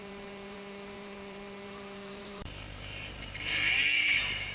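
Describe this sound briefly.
A steady hum.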